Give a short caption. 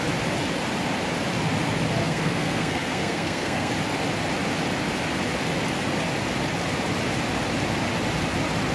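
Heavy rain pouring down steadily: a dense, even hiss that neither swells nor breaks.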